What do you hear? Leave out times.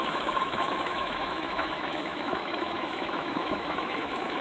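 Water bubbling and trickling steadily.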